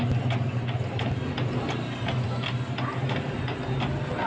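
Epson L120 inkjet printer printing a test page: a steady motor hum with regular clicks about three times a second as the paper feeds out.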